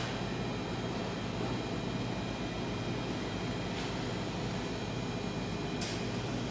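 Steady machinery hum and whirr of a commercial kitchen's refrigeration and ventilation, with a few faint light taps.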